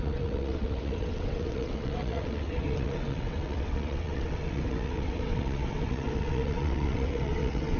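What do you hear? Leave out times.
Steady city ambience: the low rumble of road traffic running without a break, with a constant low hum over it.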